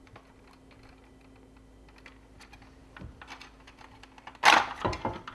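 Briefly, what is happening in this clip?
Small irregular plastic clicks and ticks as a trim removal wedge pries at the retaining tabs of a hard plastic toy plane's underbelly, in two spells with a pause between.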